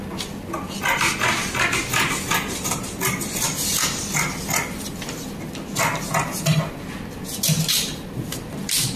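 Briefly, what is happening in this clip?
Scissors cutting through fabric: a long series of sharp snips, coming in runs of several quick cuts with short pauses between them.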